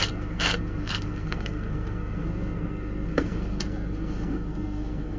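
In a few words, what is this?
salt dispenser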